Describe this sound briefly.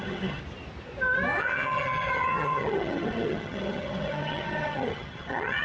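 Domestic cats caterwauling in a face-off: long, drawn-out yowls that waver and slide up and down in pitch.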